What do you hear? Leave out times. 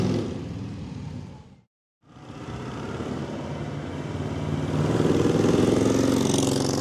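1981 Harley-Davidson Wide Glide's 1340 cc Shovelhead V-twin running loud, with several throttle blips rising and falling in pitch.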